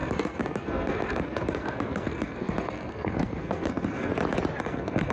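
Many fireworks going off close by at once: a dense, irregular barrage of bangs and crackles, several a second, with no let-up.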